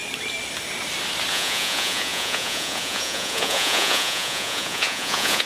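Tropical rainforest ambience: a steady high hiss with a few faint chirping calls, and a few short rustles or snaps near the end.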